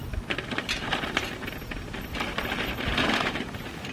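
A plastic shopping cart dragged on a rope over dry dirt, its wheels and frame rattling and clattering in a run of quick clinks, loudest about three seconds in.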